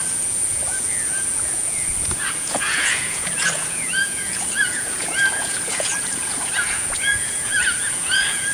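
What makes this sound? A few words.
animal calls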